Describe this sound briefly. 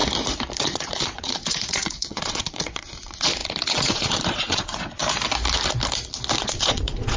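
Printed plastic shrink-wrap sleeve being torn and peeled off a plastic toy pot.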